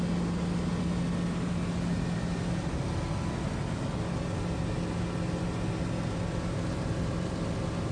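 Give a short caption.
Tecnam light aircraft's propeller engine running steadily in cruise flight, heard from inside the cockpit with a constant rush of wind.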